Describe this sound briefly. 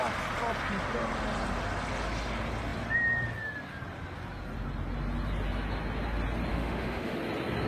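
Steady car noise mixed with voices.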